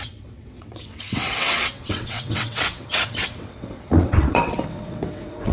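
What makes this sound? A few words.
aerosol spray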